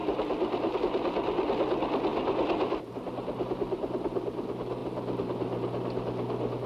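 Helicopter engine and rotors running steadily. About three seconds in, the sound cuts to a quieter, lower steady hum with a fast, even chop: the twin-rotor Kaman HTK-1K drone helicopter hovering under radio control.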